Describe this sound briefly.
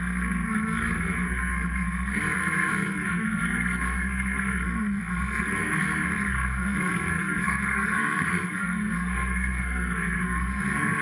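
Snowmobile engine running hard.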